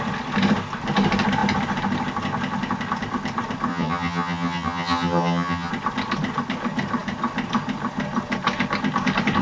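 Wilesco toy steam engine running, its small cylinder and linkage giving a fast, even mechanical clatter.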